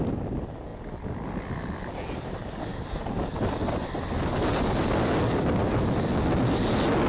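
Wind buffeting the microphone, getting louder about halfway in, over the engines of off-road racing motorcycles on the course.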